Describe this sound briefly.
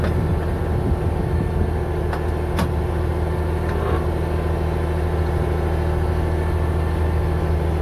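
Bulldozer's diesel engine running steadily at an even speed, with a few sharp clicks.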